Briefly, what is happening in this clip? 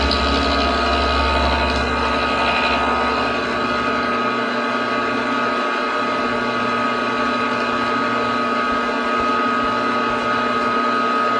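Milling machine spindle running steadily as an end mill cuts hex flats on a small threaded metal part.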